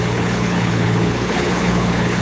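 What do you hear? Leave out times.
Diesel engine of a 2015 Bobcat S510 skid steer running at a steady speed while its hydraulic loader arms raise and lower the bucket. The hum holds even throughout, with a few brief dips.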